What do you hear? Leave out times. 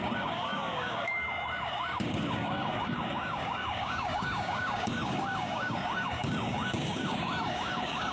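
Fireworks display: many whistling fireworks shrieking at once in a dense, unbroken chorus of gliding whistles.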